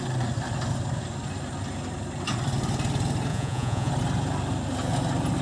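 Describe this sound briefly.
John Deere tractor's diesel engine running steadily as it works through mud with its front dozer blade and rear plough, with a few sharp knocks and clicks.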